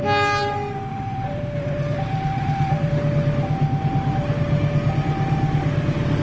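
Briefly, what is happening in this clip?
Diesel-electric passenger train departing and passing.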